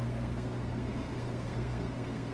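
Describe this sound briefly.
A metal spoon clinking a few times against a glass bowl while melted chocolate is scooped out and spooned into mini muffin cups, over a steady low hum.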